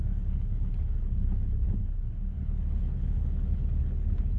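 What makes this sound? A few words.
vehicle engine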